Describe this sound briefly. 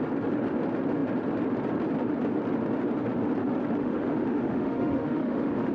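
A large group of damaru, hand-held hourglass drums, rattled together so that the strokes merge into one steady, dense roll.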